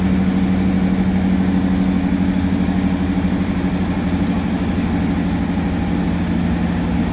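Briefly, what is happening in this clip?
Long-distance passenger train's diesel engine running steadily at the platform.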